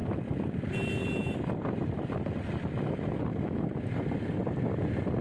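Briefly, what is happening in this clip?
Wind buffeting the microphone through the open window of a moving vehicle, over a steady rush of road and engine noise.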